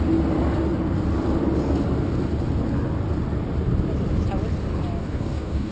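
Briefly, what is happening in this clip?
Steady harbour-side wind noise with a low motor drone beneath it.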